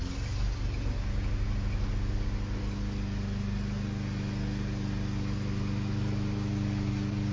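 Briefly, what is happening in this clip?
Vintage Robbins & Myers electric fan switched on and running.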